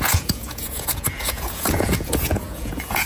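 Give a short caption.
Paper-and-cardboard watch-band packaging being handled and slid open by hand: scattered rustles and light clicks.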